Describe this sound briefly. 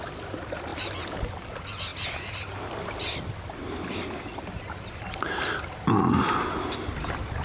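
Wild birds calling outdoors: a couple of longer calls.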